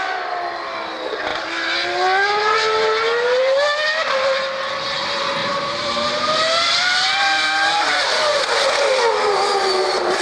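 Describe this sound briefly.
Formula 1 car's engine at racing speed, its pitch climbing as it accelerates and falling away as it slows, over and over.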